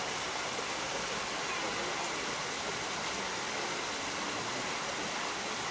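Steady, even rushing noise like falling water, constant in level throughout.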